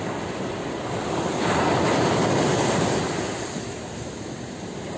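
Ocean surf washing ashore, a wave swelling louder about one and a half seconds in and then fading away.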